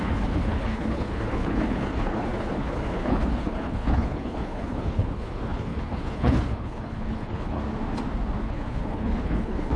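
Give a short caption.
Steady city-street rumble of a rail vehicle running close by, its wheels on the rails, over traffic noise, with a single sharp knock late on.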